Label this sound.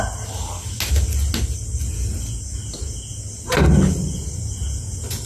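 crickets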